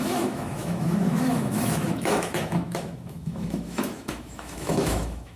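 Zipper of a hard-shell suitcase being run open around the case, then a click, some handling and a soft thump as the lid is laid open near the end.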